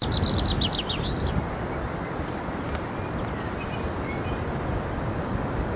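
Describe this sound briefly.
Steady outdoor wind noise on the microphone.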